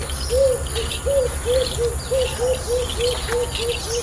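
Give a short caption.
Tropical rainforest ambience.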